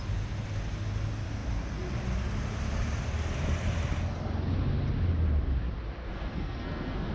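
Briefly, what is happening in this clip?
Steady city street traffic noise, a continuous low rumble of passing vehicles, with wind buffeting the microphone.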